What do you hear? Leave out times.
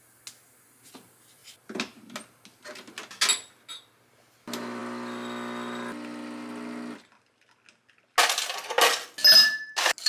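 Kitchen handling sounds while making an iced coffee drink.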